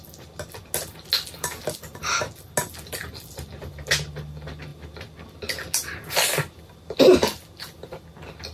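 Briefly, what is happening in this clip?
Close-miked mouth sounds of a person chewing a mouthful of rice and pasta in tomato stew: scattered, irregular short clicks and smacks.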